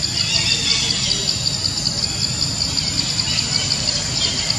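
Insects chirring in a high, fast, evenly pulsed trill that never stops, over a low rumble, with a few faint chirps.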